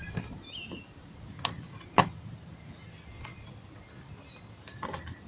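A few sharp plastic clicks, the loudest about two seconds in, as the push-in plastic clips are prised out of a Mk2 Ford Focus ST's plastic slam panel cover. Birds chirp faintly now and then.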